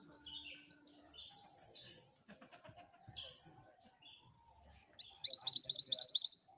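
Minivet (mantenan gunung) singing: soft scattered chirps, then about five seconds in a loud, rapid run of about ten sharp rising notes lasting about a second and a half.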